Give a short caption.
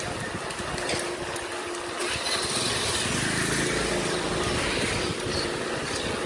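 Engine and road noise of a vehicle driving along, with wind on the microphone.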